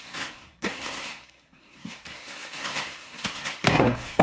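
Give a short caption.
Plastic packaging rustling and crinkling as robot vacuum parts are unpacked, with a few sharp knocks of parts being handled.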